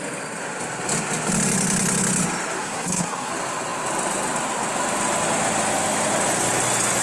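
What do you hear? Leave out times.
Diesel engine of a loaded cab-over dump truck running as the truck approaches and passes close by.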